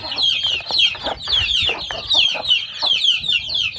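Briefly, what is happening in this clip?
A brood of young chicks peeping continuously, many short, high, falling peeps overlapping one another, with a hen clucking lower now and then underneath.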